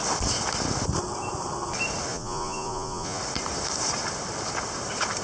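Footsteps on wood-chip mulch while walking, with light rustling and scattered soft clicks over a steady outdoor background, and one sharp click about three and a half seconds in.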